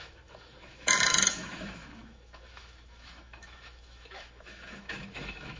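Hinged wooden axe rack being swung out from the wall, with a short, loud rattle about a second in, then faint knocks and clicks of the rack and axes being handled.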